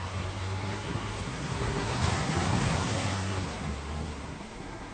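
Sea waves breaking against rocks on a beach: a steady wash of surf that swells as a wave crashes about two seconds in, then eases off, before cutting off suddenly near the end.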